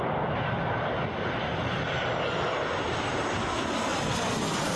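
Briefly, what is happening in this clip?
A Boeing 737-800 airliner's twin CFM56 jet engines passing low overhead on final approach.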